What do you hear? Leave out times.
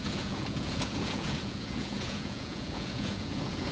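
Steady rumble of a car driving, heard from inside the cabin: engine and tyres on a rough, patched road surface, with light knocks and rattles as it runs over the bumps.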